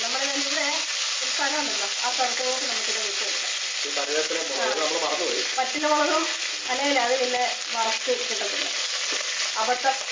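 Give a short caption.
Chopped radish leaves sizzling in hot coconut oil with fried dal in a clay pot, a steady hiss, while a steel ladle stirs them.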